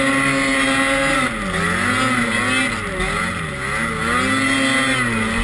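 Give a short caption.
Ski-Doo Summit 800's two-stroke twin engine revving hard through deep powder.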